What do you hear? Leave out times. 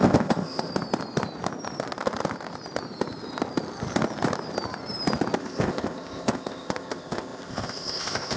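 Aerial fireworks going off in a dense, continuous barrage, bangs and crackles of bursting shells following one another without a break.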